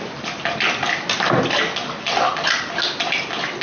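Antifreeze poured from a plastic jug through a funnel into an ATV's coolant tank, splashing and gurgling in uneven spurts.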